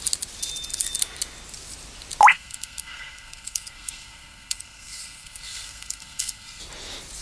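Scattered clicks of typing on a computer keyboard. One short, louder rising chirp comes a little under two and a half seconds in.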